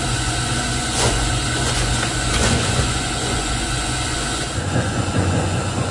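Thin plastic bags rustling and crinkling as they are handled, with a few sharp crackles, over a steady low hum.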